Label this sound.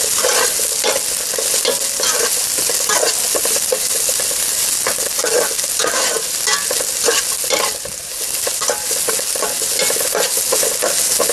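stir-frying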